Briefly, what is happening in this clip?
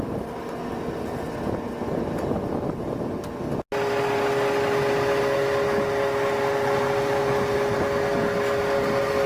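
LEI Products BB500 wood-chip bio-burner running: a steady mechanical hum with two held tones over a rough rushing noise.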